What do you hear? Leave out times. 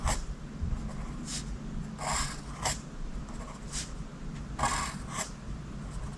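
Pencil lead scratching on paper, writing lowercase j's one after another.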